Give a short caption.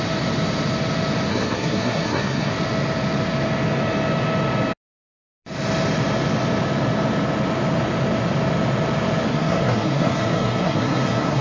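Helicopter cabin noise in flight: a steady engine and rotor drone with a constant high whine.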